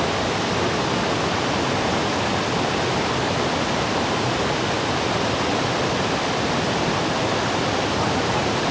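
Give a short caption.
Galboda waterfall's steady rush of falling water.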